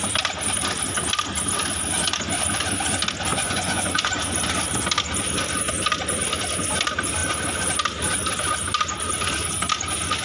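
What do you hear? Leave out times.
Old black diesel engine running steadily, driving a stone flour mill (aata chakki) through a flat belt.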